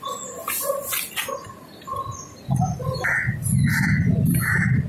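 Crows cawing, three harsh caws in quick succession in the second half, over a low rumble that starts about halfway through, with a few faint bird chirps earlier.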